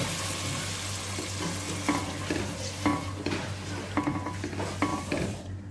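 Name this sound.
stirring pot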